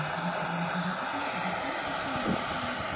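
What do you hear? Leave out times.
Hand-held gas torch burning with a steady hiss and a wavering low hum that comes and goes. The torch's fuel cylinder is running low and it is making funny noises.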